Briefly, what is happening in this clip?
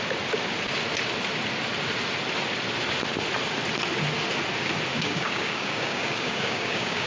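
Spark plug wire boots being handled and pushed onto a distributor cap.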